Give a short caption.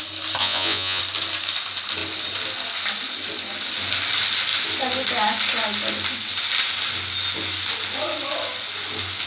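Chopped onions sizzling as they fry in hot oil in a nonstick frying pan, stirred with a silicone spatula that scrapes and clicks against the pan now and then.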